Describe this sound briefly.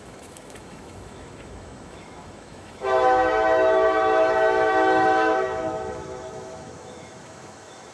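CSX diesel locomotive's air horn sounding three blasts, long, short, long, each a chord of several steady tones. After the horn, the rumble of the approaching locomotive slowly grows louder.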